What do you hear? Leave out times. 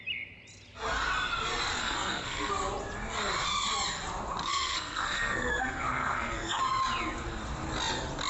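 A dense chorus of many caged birds chirping and calling together, small finches and parrots among them.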